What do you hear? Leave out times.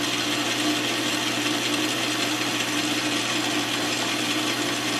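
South Bend 13-inch metal lathe running, its spindle turning the part in the four-jaw chuck while a twist drill in the tailstock chuck bores into it.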